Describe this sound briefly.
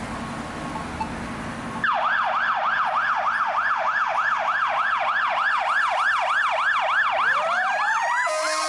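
Street traffic running steadily.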